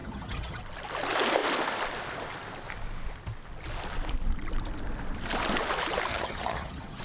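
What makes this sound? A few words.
lake waves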